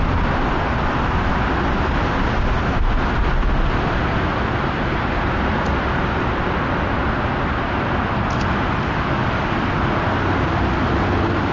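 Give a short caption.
Steady rushing and churning of a cruise ship's propeller wash in its wake, the ship under way near full speed.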